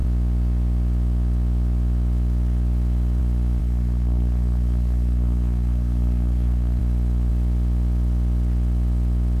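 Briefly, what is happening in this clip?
A steady low hum made of several even tones, with no change in pitch or level.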